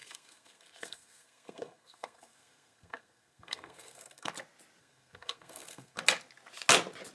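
Cardstock being handled and folded on a cutting mat: light paper rustling and scattered small taps and clicks, with a louder sharp knock about six and a half seconds in as a hard plastic case presses down on the card.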